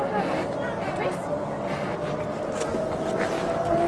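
Indistinct voices in the background over a steady hum, with no clear words.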